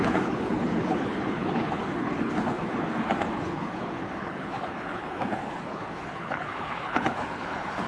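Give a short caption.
Road traffic passing on a multi-lane highway: a steady rush of car tyres and engines that slowly eases, with wind on the microphone. A few brief sharp knocks stand out.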